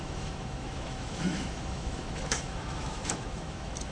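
Steady low rumble of room noise, with a few faint clicks and light knocks in the second half.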